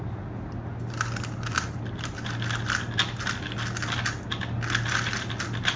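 A 3x3 speedcube being turned fast during a speedsolve: rapid, irregular plastic clacking of the layers, starting about half a second in.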